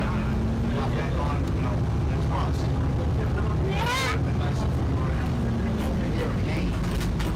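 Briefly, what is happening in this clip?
Inside a moving bus: a steady, loud engine and road rumble, with indistinct voices now and then.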